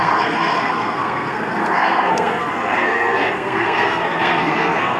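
Turbine engine of a radio-controlled F-16 model jet in flight overhead: a steady rushing jet whine.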